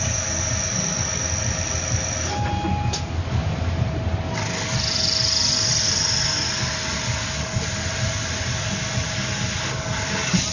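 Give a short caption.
Glass drilling machine grinding a hole through a sheet of glass: a steady motor whine under a high grinding hiss.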